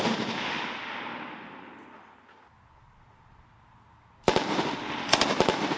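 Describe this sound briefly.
Machine-gun fire.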